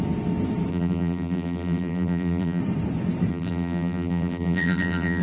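Steady low drone of cabin noise inside an Airbus A320-214 as it rolls slowly on the ground after landing. Near the end comes a brief run of a few high notes.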